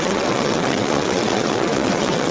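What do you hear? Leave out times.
Steady rushing water, a continuous even noise with no separate splashes, heaviest in the low-middle range.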